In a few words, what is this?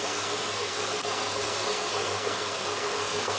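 fan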